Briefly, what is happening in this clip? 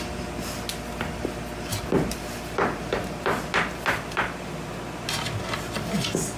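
A dog's claws and body scuffing and clicking against a hard floor and wall as it wriggles on its back.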